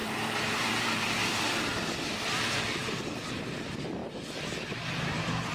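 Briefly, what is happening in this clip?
Off-road 4x4 engines revving and running as the vehicles drive the race course.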